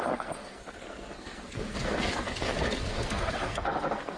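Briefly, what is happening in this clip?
Mountain bike descending a rough trail: tyres rolling and crunching over dirt and stones, with the bike knocking and rattling over bumps.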